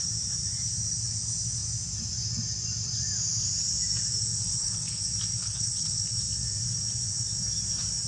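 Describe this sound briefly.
An insect chorus.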